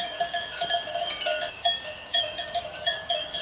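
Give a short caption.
Bells of a grazing sheep flock clinking and ringing continuously, with a few short bleats now and then.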